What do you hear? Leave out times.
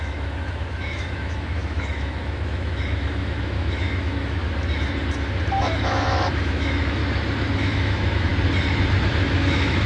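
Amtrak passenger train with a diesel locomotive approaching and passing close by.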